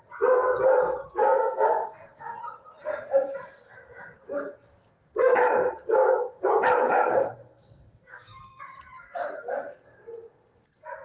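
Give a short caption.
Dog barking in repeated runs of barks with short quieter gaps between them, vocally eager for treats.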